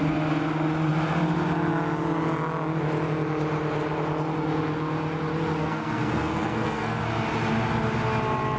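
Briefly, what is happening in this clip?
Tyres squeal as a hatchback spins at a track corner.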